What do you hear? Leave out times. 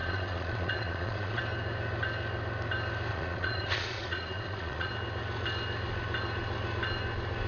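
BNSF diesel freight locomotives pulling away slowly from a stop and passing close by, their engines working under load in a loud, steady deep drone.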